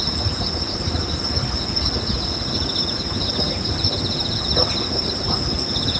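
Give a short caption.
Night insects, crickets among them, chirping steadily: a continuous high trill with a pulsing chirp just below it, over a low background rumble.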